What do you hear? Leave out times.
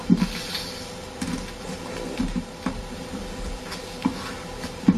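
Sheet of paper being folded and creased by hand on a tabletop: intermittent rustles, crackles and scrapes as the fold is lined up and pressed flat, with soft taps. A steady faint hum sits underneath.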